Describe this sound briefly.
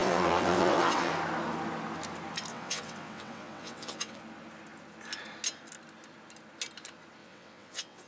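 Sharp metallic clicks and clacks as a torque wrench and socket go onto and tighten the lug nuts of a steel car wheel one after another.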